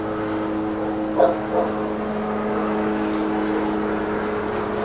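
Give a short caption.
A steady droning hum made of several even tones, with a dog barking a few times over it, some barks in quick pairs.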